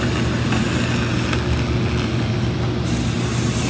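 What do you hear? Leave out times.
A hot soldering iron sizzling and hissing on fluxed galvanized sheet metal as a seam is soldered.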